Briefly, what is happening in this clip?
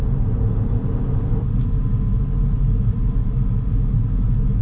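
Steady low rumble of a car driving, heard from inside the cabin: engine and road noise.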